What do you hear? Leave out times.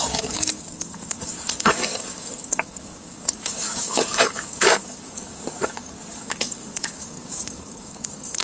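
Wood campfire crackling.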